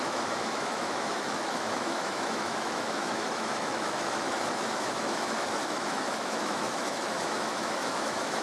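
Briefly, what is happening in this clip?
Heavy rain pouring steadily.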